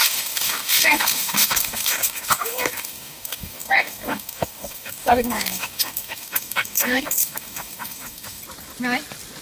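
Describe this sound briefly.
Footsteps crunching on a gravel trail, with several short wordless calls and whistles to the dogs.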